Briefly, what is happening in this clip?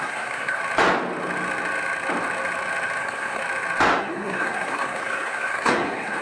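Cleaver chopping chicken on a plastic cutting board: five sharp chops at uneven gaps over a steady machine hum like a running motor.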